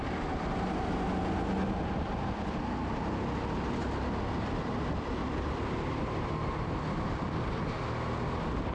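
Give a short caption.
Sodi kart engine heard from on board, its revs rising and falling again and again as the kart accelerates and slows through the corners of the track.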